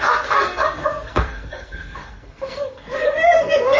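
A group of people laughing, dying away over the first second or so, then a short pause. Voices and laughter start up again about three seconds in.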